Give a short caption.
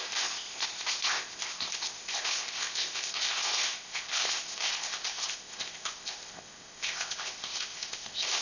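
A puppy tearing and chewing a sheet of glossy paper: fast irregular rustling, crinkling and ripping.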